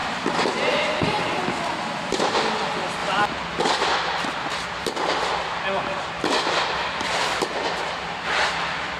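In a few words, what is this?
tennis ball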